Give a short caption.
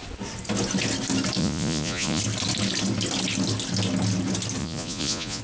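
Kitchen tap running into a sink: a steady rush of water with a low hum underneath.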